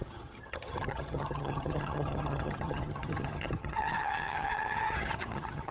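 Wooden wheels of a homemade wooden scooter rumbling and clattering over paving stones. About three and a half seconds in, a high squeal lasting about a second comes as the scooter pulls up to a stop.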